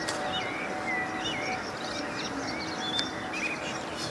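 Several small birds chirping and calling in short, curving notes, over a steady outdoor background rush. Two sharp clicks stand out, one near the start and one about three seconds in.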